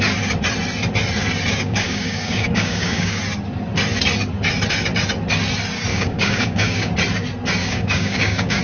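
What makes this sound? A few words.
spray can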